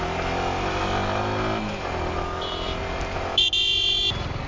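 Sport motorcycle engine accelerating from low speed: the pitch rises, drops at a gear change about two seconds in, then climbs again, over a low wind rumble. A brief high beeping tone sounds twice, the second longer, near the end.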